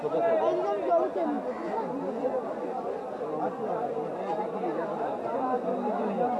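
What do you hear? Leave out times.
Steady chatter of many voices talking at once, none standing out clearly.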